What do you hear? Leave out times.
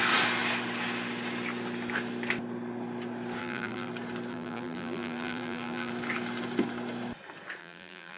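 A kitchen knife chopping green onions and perilla leaves on a wooden cutting board: a long run of sharp, uneven knocks.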